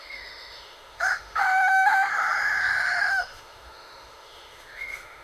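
Rooster crowing once: a short first note, then a long held note that drops in pitch at the end.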